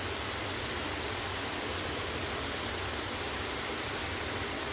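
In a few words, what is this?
waterfall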